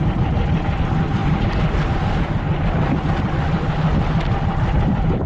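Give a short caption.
Small fishing boat under way at sea: its engine running with a steady drone, and wind buffeting the microphone.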